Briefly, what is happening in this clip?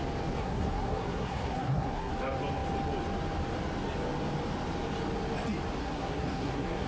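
Tram running along its track, heard from inside the car.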